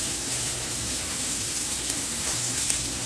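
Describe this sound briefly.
Chicken pieces sizzling steadily on the hot ribbed plate of a Kenwood electric indoor grill.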